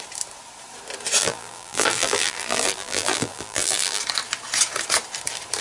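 Folded printer paper crinkling and crackling in short, irregular crackles as fingers squeeze and pinch a thick wad of layered folds. It starts faintly about a second in and grows busier from about one and a half seconds in.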